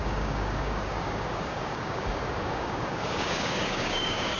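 Sea water washing and lapping, a steady rushing noise that turns brighter and hissier about three seconds in, with a brief thin high whistle near the end.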